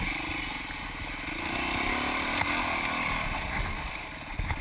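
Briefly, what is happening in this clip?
Dirt bike engine running and revving up and down under the rider's throttle on a rough trail.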